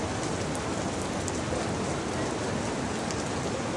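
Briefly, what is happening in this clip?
Steady rain falling on the leaves of a mango tree, an even hiss that holds without a break.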